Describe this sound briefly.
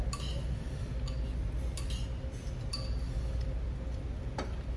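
Metal chopsticks and utensils clinking against ceramic bowls in scattered light clicks, over a steady low hum.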